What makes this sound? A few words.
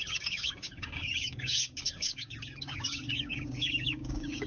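budgerigar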